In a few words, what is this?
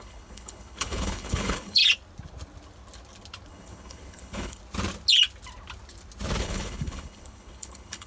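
budgerigar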